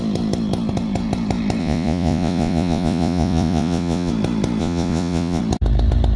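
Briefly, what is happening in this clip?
Husqvarna 575 chainsaw's two-stroke engine idling steadily through a modified, opened-up muffler, a rapid, even popping exhaust note.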